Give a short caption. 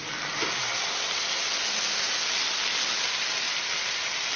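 Peas, tomato and mushroom sizzling in olive oil in a frying pan.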